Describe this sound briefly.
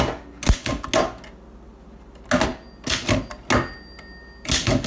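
Manual typebar typewriter typing: keys and typebars strike in quick bursts of sharp clacks with short pauses between words.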